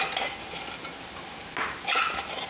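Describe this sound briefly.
Caulking gun dispensing dabs of construction adhesive.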